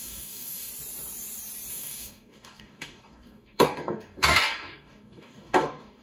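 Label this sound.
aerosol spray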